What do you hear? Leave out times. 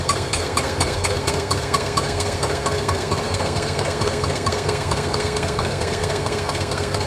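Arrow C-66 single-cylinder gas engine running at a slow, steady beat, each firing stroke a sharp pulse, as it drives an oil-well pumping unit.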